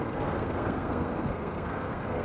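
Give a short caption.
Motor vehicle driving under a moving camera.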